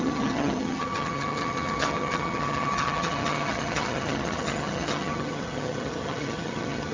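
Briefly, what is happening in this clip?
Horizontal hydraulic baler running, its power pack giving a steady hum.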